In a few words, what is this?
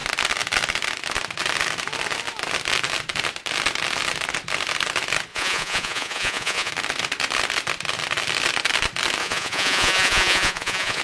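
firecrackers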